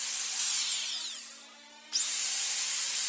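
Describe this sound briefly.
Corded electric drill boring a small pilot hole through a wooden plank in short bursts.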